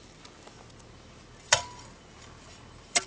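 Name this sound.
hand saw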